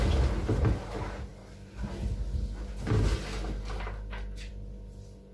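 Gloved hands working potting soil in a plastic flowerpot: soft rustling and pressing, with a few dull knocks near the start and one about three seconds in.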